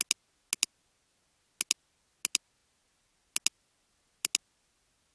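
Computer mouse button clicked six times, each click a quick double tick of press and release, spaced unevenly half a second to a second apart.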